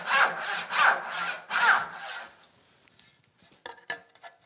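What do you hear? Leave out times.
Rob Cosman medium tenon saw cutting down the grain of a poplar board. A few short starting strokes, a brief pause.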